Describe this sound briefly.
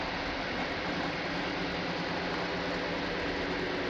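Steady running noise of a passenger train at speed, heard from inside its last carriage.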